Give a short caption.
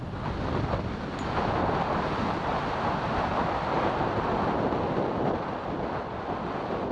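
Wind rushing over the microphone of a camera carried by a skier running downhill, mixed with the hiss of skis sliding over the packed snow.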